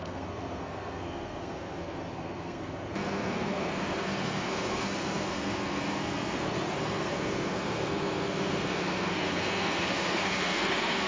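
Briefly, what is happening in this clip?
Steady industrial machinery rumble and hum of a coal-loading ship loader and conveyor system.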